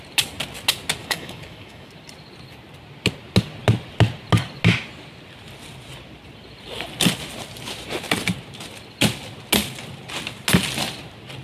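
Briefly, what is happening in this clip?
Machete blade striking wooden stakes.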